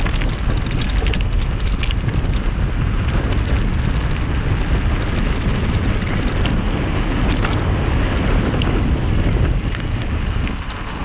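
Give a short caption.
Wind buffeting the microphone over the crunch and rattle of tyres rolling fast over a gravel track, with many small sharp clicks and knocks from stones and the bike's parts.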